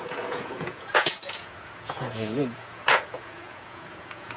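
Small metal parts of a chain tensioner kit (machined aluminium blocks, steel screws and pins) clinking against each other and the bench as they are handled. A bright ringing clink about a second in is the loudest, and a sharper single click comes about three seconds in.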